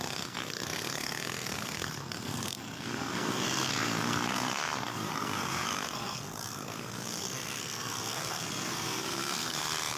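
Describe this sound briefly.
Several dirt bike engines revving through a race, their pitch rising and falling as they accelerate out of corners. The sound swells louder several times as riders pass close by.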